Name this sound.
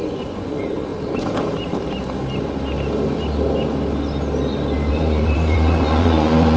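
engine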